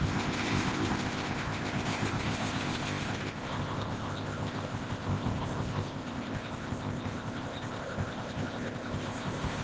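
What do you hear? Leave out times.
Single-cylinder S1115 diesel engine running steadily with a fast, even beat, driving a wooden fishing boat under way.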